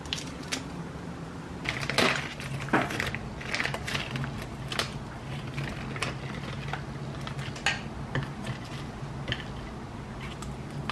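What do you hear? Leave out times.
Kitchen food-prep handling sounds: kitchen scissors snipping cabbage kimchi, a plastic bag crinkling as fish is slid out of it, and light knocks of dishes on a stone counter.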